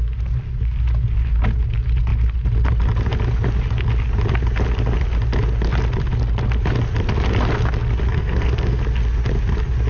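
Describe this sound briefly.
Steady low rumble of wind buffeting the microphone, with a constant crackle and scattered clicks.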